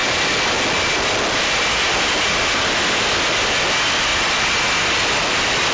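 Rescue helicopter hovering during a hoist: a loud, steady rush of rotor and engine noise, with a faint steady high whine.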